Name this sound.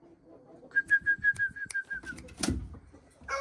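rooster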